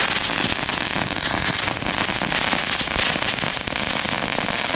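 Homemade firework device burning on the ground with a continuous dense crackling and fizzing, made of many rapid small pops, holding steady throughout.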